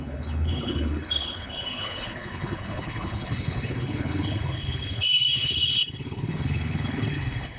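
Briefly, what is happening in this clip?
Roadside motor traffic, motorcycles and other vehicles running past with a changing low rumble.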